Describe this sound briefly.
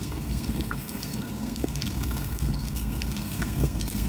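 Bicycle rolling along a concrete alley: a steady low rumble of tyres and wind on the microphone, with scattered small clicks and rattles.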